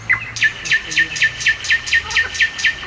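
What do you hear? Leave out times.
Nightingale singing: a couple of falling whistles.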